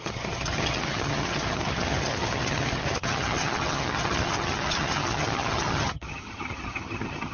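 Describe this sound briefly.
Steady rain falling, heard in a few short clips joined by sudden cuts.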